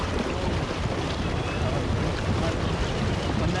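Wind buffeting the microphone in an uneven low rumble, over a steady wash of lake water around a pedal boat.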